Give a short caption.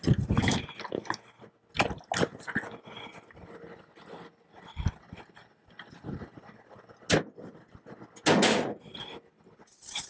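Clunks and knocks from a flammables cabinet and plastic jugs of alcohol being taken out and handled.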